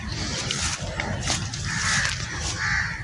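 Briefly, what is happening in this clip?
A crow cawing faintly.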